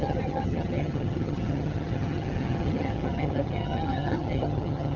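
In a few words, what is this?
vehicle engine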